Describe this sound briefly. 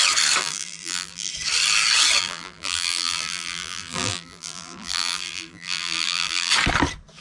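Kyosho Mini-Z RWD Audi R8 radio-control car's small electric motor and open gearbox whining in repeated bursts as the car is driven in short spurts of throttle.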